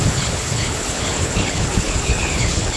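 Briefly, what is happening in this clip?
Outdoor nature ambience: a steady high-pitched insect drone with a few short bird chirps over it. Underneath is low wind rumble on the microphone.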